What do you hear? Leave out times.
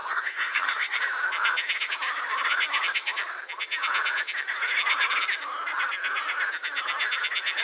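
Chorus of many edible frogs croaking at once.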